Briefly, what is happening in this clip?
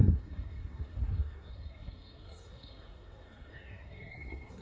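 Small birds chirping now and then, faint and high, over quiet outdoor background.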